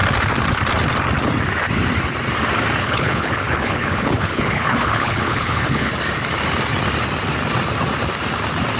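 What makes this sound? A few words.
vehicle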